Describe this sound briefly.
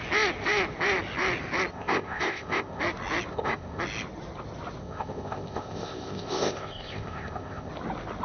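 A hen mallard's descending quack series.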